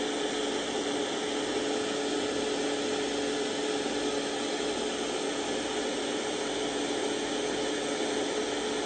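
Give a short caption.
Homemade RDA5807M FM radio receiver playing steady, loud static hiss.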